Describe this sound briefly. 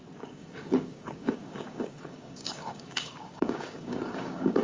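Dry white chalk pieces being bitten and chewed, crisp crunches coming at an irregular pace.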